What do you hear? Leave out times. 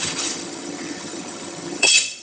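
Scotch-Brite scouring pad rubbing over a small stainless steel tool part, a soft scrubbing.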